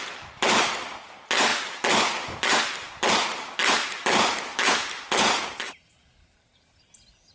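Handgun shots fired at an outdoor range: about ten sharp shots, roughly two a second, each with a short fading echo, stopping about five and a half seconds in.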